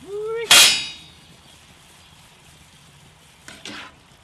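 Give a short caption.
A short rising squeak.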